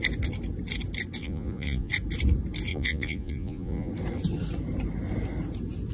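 Hand reamer in a pin vise being twisted in the end of a freshly cut brass tube held in pliers, making a quick run of faint metallic scraping clicks that thins out after about three and a half seconds. The reamer is reopening the tube end that the knife cut pinched closed.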